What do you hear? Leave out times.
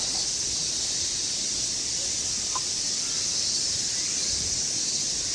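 Summer insects droning: a steady high-pitched hiss that does not let up, with a few faint short chirps scattered through it.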